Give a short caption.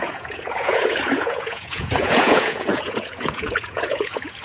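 Shallow river water splashing and sloshing in irregular bursts as it is stirred up while hunting for shrimp, with a few dull thumps among them.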